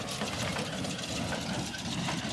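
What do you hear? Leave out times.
Tractor engine running steadily with a John Deere small square baler working hay behind it.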